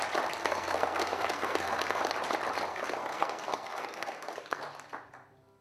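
A roomful of people applauding with a dense, steady clatter of hand claps that dies away about five seconds in.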